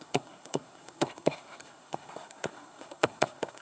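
Stylus tip tapping on an iPad's glass screen during handwriting: a string of short, sharp, irregular taps, about four a second.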